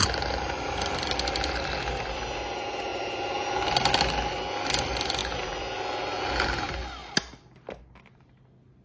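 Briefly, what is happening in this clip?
Electric hand mixer running on high speed, its beaters whisking egg into thick choux pastry dough in a stainless steel saucepan, with scattered clicks of the beaters against the pan.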